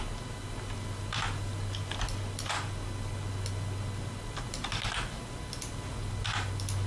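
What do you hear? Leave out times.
Scattered keystrokes and clicks on a computer keyboard and mouse, about a dozen sharp taps at irregular intervals, over a faint low steady hum.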